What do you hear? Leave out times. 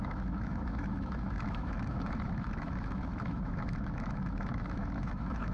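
Mountain bike rolling down a dirt road: a steady rumble of tyres on packed dirt and gravel mixed with wind noise, close on an action camera's microphone.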